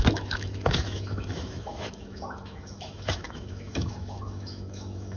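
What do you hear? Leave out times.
Rainwater dripping and sloshing around a small fishing boat, over a steady low hum.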